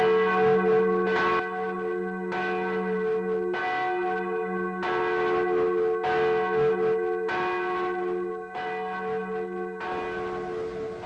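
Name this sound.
church bell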